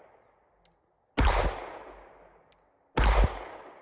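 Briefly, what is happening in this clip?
Glock 19 9mm pistol firing at a target.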